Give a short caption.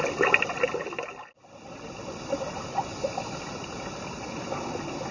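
Small woodland brook trickling and babbling over mossy rocks.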